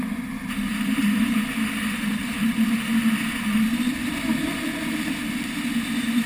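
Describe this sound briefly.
Skis running fast on hard, groomed snow with air rushing past the camera.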